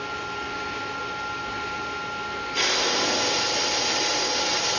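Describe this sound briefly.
Rottler F90Y CNC machining center end-milling an engine block's deck around a water hole.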